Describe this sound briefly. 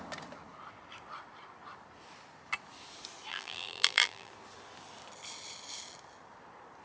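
A metal spoon clinking against a titanium camping mug and pot while stirring food: scattered sharp clinks.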